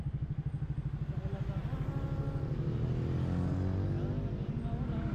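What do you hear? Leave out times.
Yamaha XSR155's single-cylinder engine heard on board, running at low speed in traffic.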